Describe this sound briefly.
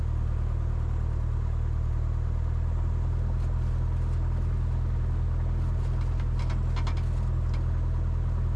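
Cessna 172N's four-cylinder Lycoming engine and propeller running at a steady drone, with scattered short clicks over it.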